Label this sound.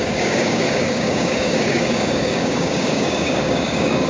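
train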